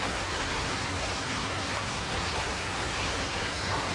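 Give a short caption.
Heavy rain mixed with golf-ball to tennis-ball size hail pelting pavement and vehicles, a dense, steady hiss that does not let up.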